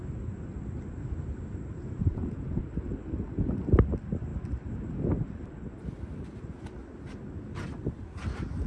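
Wind buffeting the microphone: an uneven low rumbling rush. A few short knocks break through, about two, four and five seconds in.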